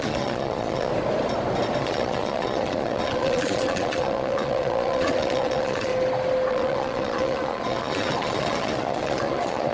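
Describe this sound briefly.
Cabin noise of a Scania K320IA articulated bus under way at speed: steady engine and road noise with fast rattling from the interior.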